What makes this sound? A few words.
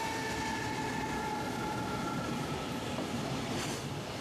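freight train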